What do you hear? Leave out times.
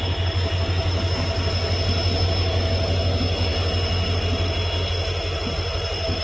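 Indian Railways WDP4-family EMD diesel locomotive passing, its engine a loud, steady deep drone that runs on without change.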